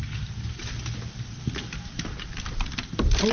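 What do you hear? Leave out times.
Plastic water bottles being set one by one into a hard cooler: a string of short knocks, taps and crinkles.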